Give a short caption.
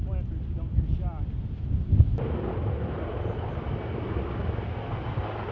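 Wind rumbling on the microphone.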